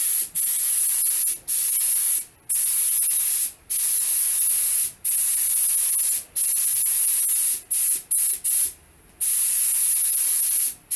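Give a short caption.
Gravity-feed air spray gun hissing as base coat paint is sprayed onto a plastic bumper.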